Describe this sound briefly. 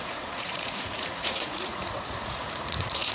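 Clear plastic wrapping around a saree crinkling and rustling as hands press on it and open it, with a few sharp clicks and taps.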